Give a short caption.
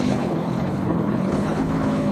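Polaris side-by-side UTV engine revving up and down again and again as it is thrown into drifting turns on gravel.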